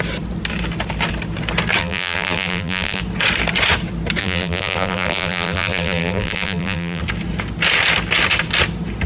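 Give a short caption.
Clear plastic bag crinkling and parchment paper rustling in irregular bursts as stiff macaron batter is squeezed by hand in the bag and dabbed onto a parchment-lined baking sheet. A steady low hum runs underneath.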